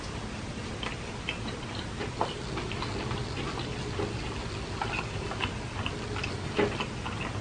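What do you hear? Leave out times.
Eating sounds: a metal spoon clicking and scraping against a plastic takeout bowl, with chewing between.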